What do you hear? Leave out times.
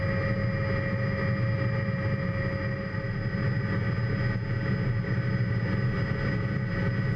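Helicopter in cruise flight heard from inside the cockpit: a steady rotor and engine rumble with a constant high whine.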